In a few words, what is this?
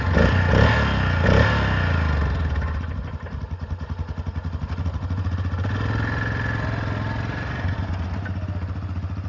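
ATV engine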